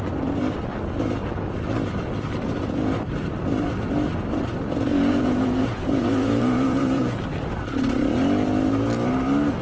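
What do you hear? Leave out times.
Two-stroke motocross bike engine, a GasGas MC125, being ridden hard, its note rising and falling over and over as the throttle is opened and closed.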